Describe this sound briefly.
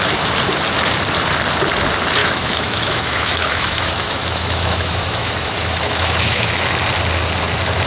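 Cherry tomatoes and fish cubes sizzling and crackling in oil in a hot frying pan while being stirred.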